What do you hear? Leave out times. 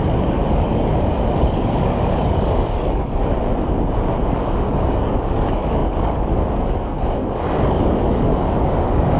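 Airflow of paragliding flight rushing over an onboard camera's microphone.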